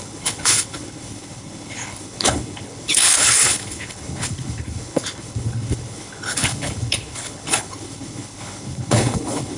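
Hands handling a clear plastic glove packed with water beads (Orbeez) in a stainless steel sink: faint, scattered crinkles and taps, with a brief rustle about two and a half seconds in and a sharper tap near the end.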